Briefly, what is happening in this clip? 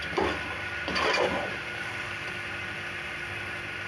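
Metal spoon stirring and scraping thick, nearly cooked carrot halwa in an aluminium pressure-cooker pot, knocking against the pot's side.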